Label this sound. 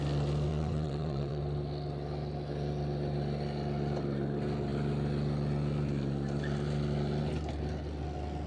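trench roller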